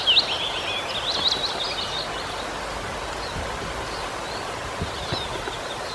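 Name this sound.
birds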